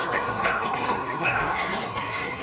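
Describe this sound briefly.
Crowd of spectators shouting and cheering runners on, many voices overlapping.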